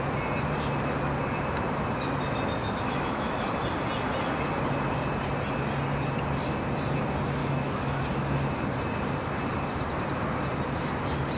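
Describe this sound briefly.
Outdoor ambience of steady background noise with a low hum.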